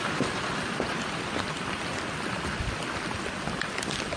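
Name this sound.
rain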